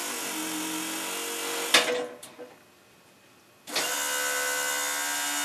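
Hydraulic pump motor of an exoskeleton whining as it drives a hydraulic cylinder that raises the chest armor, stopping with a clunk about two seconds in. It starts again about four seconds in and runs steadily as the armor is moved back.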